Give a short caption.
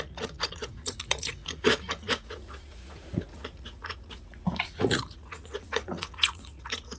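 Close-miked eating sounds of someone eating spicy instant ramen noodles: repeated chewing.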